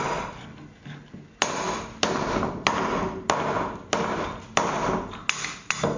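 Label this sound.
hammer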